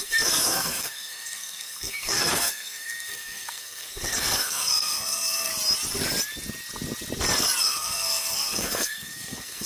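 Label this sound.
table saw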